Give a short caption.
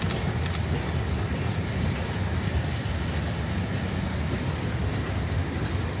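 Freight train of covered hopper wagons rolling slowly past: a steady, even rumble of wagon wheels on the rails.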